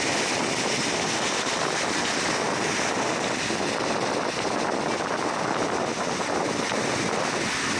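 Ocean surf breaking and washing onto a beach, a steady rushing wash, with wind buffeting the microphone.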